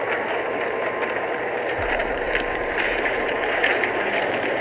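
Avalanche powder cloud sweeping past: a steady rushing noise with fine crackling through it, and a low rumble joining about two seconds in.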